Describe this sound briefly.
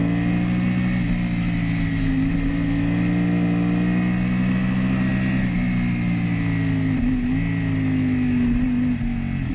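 Sport motorcycle engine heard onboard at racing speed, revving up and down through the corners with gear changes.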